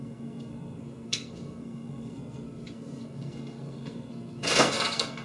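Kitchen room hum with a faint click about a second in, then near the end a short, loud rustling, scraping noise lasting about half a second as someone handles things by the open fridge.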